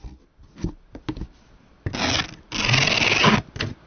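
Scratchy rubbing strokes: a few soft taps, then a rasping stroke about two seconds in, a louder, longer one just under a second later, and a short one near the end.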